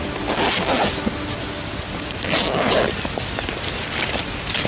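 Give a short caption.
Backpack being opened and rummaged through: a zipper and rustling, scraping fabric in irregular bursts, with a few sharp clicks.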